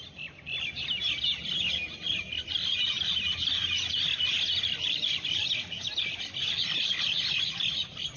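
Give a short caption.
A crowd of small birds chirping together in a dense, rapid, high-pitched chatter.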